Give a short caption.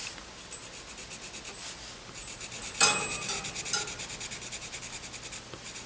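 Colourless blender pencil rubbed on paper in quick, small back-and-forth strokes, blending layers of coloured pencil: a faint, rapid scratching.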